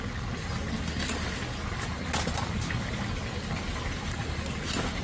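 About five sharp snips and clicks of a blade cutting through luffa stems. The loudest come in the middle and near the end, over a faint background.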